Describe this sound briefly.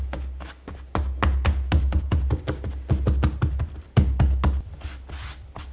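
A run of short scraping and tapping strokes from hand-tool craft work.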